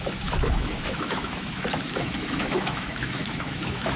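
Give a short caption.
Small lake waves lapping softly.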